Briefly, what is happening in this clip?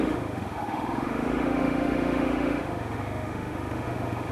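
A Kawasaki KLX140G dirt bike's small four-stroke single-cylinder engine revs up and down on a rocky trail.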